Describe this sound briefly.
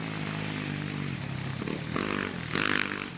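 Dirt bike engines revving as the bikes ride a forest trail, the pitch repeatedly climbing and dropping with the throttle and gear changes.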